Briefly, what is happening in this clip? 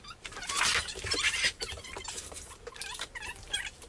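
Scattered light clicks, taps and rustles of work at a countertop, from a sheet of Formica laminate being handled and a tape measure being used on the counter.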